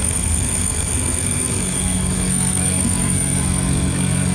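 Electric commuter train running, heard from inside the carriage as it moves past a station platform: a steady low rumble, with a low steady hum joining about two seconds in.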